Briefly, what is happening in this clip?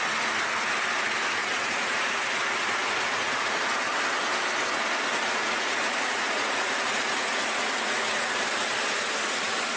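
John Deere 9630 four-wheel-drive tractor's diesel engine and running gear working under load while it pulls a scraper pan through dirt.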